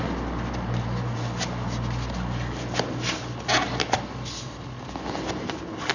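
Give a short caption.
A plastic trim tool scraping and clicking against a leather gear gaiter and its plastic frame as the leather edge is tucked in, with handling rustle of the leather. The short scrapes and clicks come irregularly.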